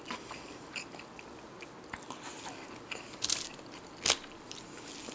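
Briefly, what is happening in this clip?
Close-miked eating sounds: fingers mixing curry-soaked nasi kandar rice on a plastic-lined wrapper, with chewing. Scattered small wet clicks and crackles.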